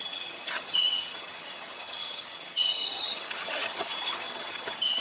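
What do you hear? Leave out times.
Night-time tropical rainforest insect chorus: several insects calling at once in steady high trills and pulsing notes.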